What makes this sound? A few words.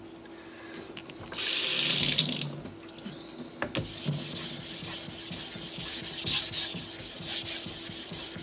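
water tap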